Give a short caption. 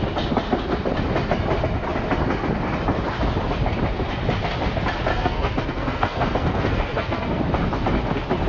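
A riveted steel passenger coach running along the track at speed: steady wheel-on-rail noise with no pause or change.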